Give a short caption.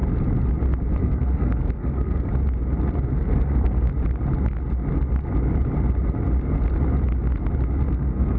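Steady wind rushing over the microphone with road and tyre noise from a road bike riding at speed, with a faint steady whine running underneath.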